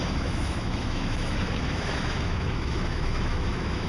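Wind on the microphone outdoors: a steady, fluttering low rumble with a faint hiss above it.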